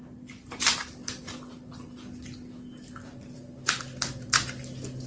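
Crisp pani puri shells crunching as they are cracked open and eaten: a handful of short, sharp crunches, the loudest clustered around four seconds in, over a faint steady hum.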